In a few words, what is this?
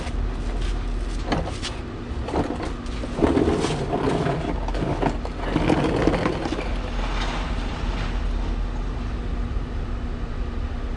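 hand tools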